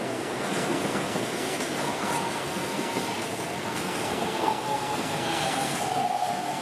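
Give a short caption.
Keihan 13000 series electric commuter train running past on curved track.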